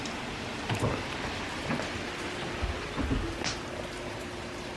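Rain falling hard in a steady hiss, with a few scattered louder drops and one sharp tick a little past three seconds in.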